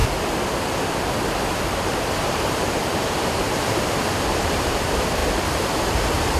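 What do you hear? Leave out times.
River in spate rushing and churning over flood debris: a steady, loud wash of water noise.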